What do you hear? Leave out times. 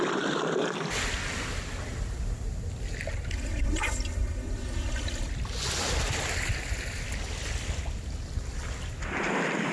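Wind rumbling on the microphone over gentle surf at the water's edge.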